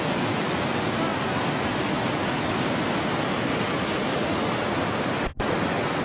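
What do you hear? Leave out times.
Probiy waterfall on the Prut River pouring over rock ledges into a pool: a loud, steady roar of falling water.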